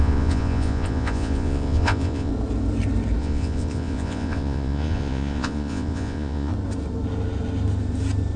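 Light plastic clicks and taps as small plastic glazing packers are handled and pushed into place between the glass and the uPVC door frame, one sharper click about two seconds in, over a low steady rumble.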